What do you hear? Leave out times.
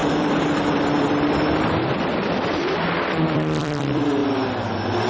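A multirotor quadcopter's electric motors and propellers whine steadily, heard up close from a camera mounted on the craft.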